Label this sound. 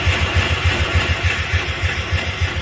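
car starter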